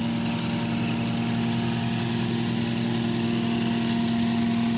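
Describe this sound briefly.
Small engine of a portable rice thresher running steadily.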